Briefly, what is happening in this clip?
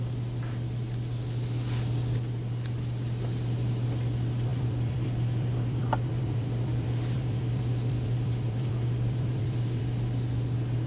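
A steady low hum, unchanged throughout, with a few faint ticks.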